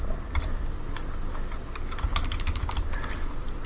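Computer keyboard being typed on: irregular keystroke clicks, a few a second, as a line of code is typed out.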